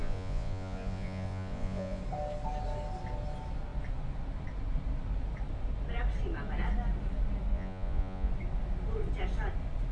Burjasot, Valencia, España - Metro
Metro en Burjassot. Luhd binaural + Roland